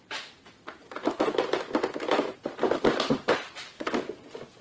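Irregular clicks, knocks and rattles of gloved hands working at a car's plastic battery box in the engine bay.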